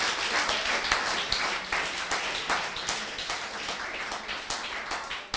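Audience applauding: many people clapping together, fading away near the end.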